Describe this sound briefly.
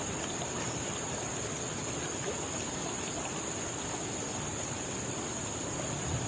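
Big river flowing steadily.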